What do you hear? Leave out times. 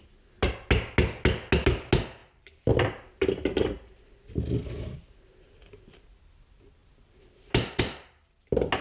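Sharp wooden knocks and taps from hand tools and wood pieces on a wooden workbench.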